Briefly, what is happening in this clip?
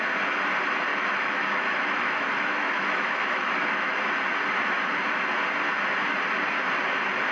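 Analogue television static.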